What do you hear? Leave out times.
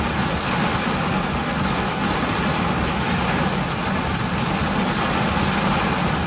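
Steady rain falling on a car's windshield and roof, heard from inside the car, over a low steady rumble.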